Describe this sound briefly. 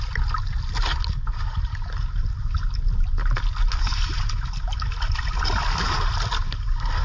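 Sea water sloshing and splashing around a camera held at the surface beside a boat's hull while a hooked ray is hauled up on a rope line.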